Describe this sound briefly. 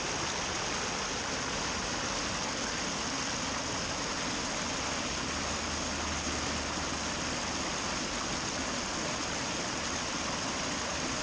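Steady rush of the River Frome pouring over a weir in heavy flow, heard close to the falling water.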